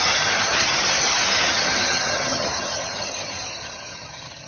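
Circular saw running free with no load. Its motor whine falls steadily in pitch and the sound fades toward the end as the blade spins down.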